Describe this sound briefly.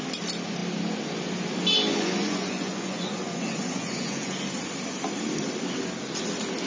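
A steady engine-like drone, like a motor vehicle running close by, with scattered light clicks and rattles of cables and plastic being handled.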